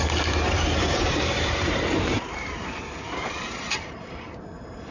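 Traxxas TRX-4 RC crawler's electric motor and drivetrain running as it crawls over rocks, with a low rumble over it. The sound drops suddenly to a much quieter level about halfway through, with a single sharp click a little later.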